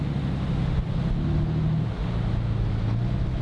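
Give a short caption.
Surf and wind noise over a motorboat's engine.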